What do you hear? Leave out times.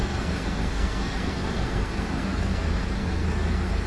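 Steady low hum of a car's engine and running gear heard from inside the cabin, with no change in pitch or level.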